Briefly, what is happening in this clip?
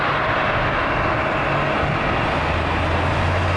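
Jet airliner engines running on an airport apron.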